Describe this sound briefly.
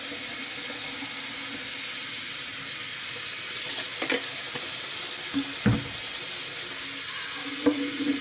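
Kitchen mixer tap running into a sink, filling plastic and glass drinking bottles, with a few knocks of the bottles being handled.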